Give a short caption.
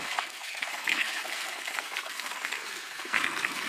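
Water gushing and splashing out of a hydraulic ram pump's waste check valve, which is held open with a stick to bleed trapped air out of the drive pipe. The flow surges now and then.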